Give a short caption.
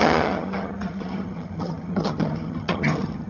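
Scrap pieces being handled and tossed into a pickup truck's ribbed bed: a string of knocks, clatters and scrapes.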